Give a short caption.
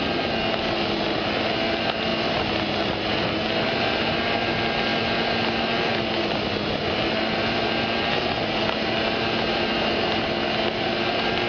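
Snowmobile engine running steadily at cruising speed along a snow trail, its pitch holding nearly constant, with track and wind noise underneath.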